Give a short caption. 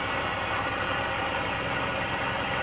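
CB radio speaker receiving a noisy incoming transmission.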